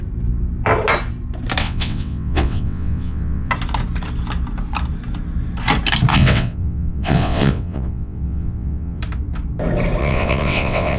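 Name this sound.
coffee maker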